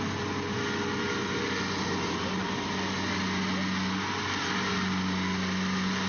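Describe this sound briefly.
Kubota DC70 rice combine harvester working in the paddy, its diesel engine and threshing machinery running with a steady, even drone and a low hum.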